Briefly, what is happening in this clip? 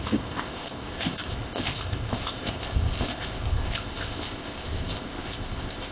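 Fingers mixing biryani rice with curry on a plate: faint, irregular soft clicks and squishes.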